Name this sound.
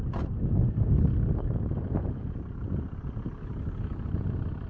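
wind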